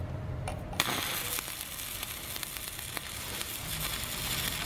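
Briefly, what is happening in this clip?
Stick (shielded metal arc) welding: after a low hum.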